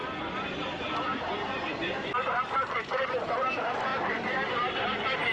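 Busy street traffic, with vehicle engines running and passing close, under the steady talk of many people's voices.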